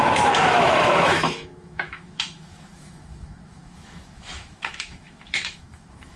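Bridgeport variable-speed milling head with its 2 HP motor running, then switched off: the spindle whine drops in pitch and dies away about one and a half seconds in. A few light clicks follow as the levers on the head are handled, and near the end a steady running sound comes back up.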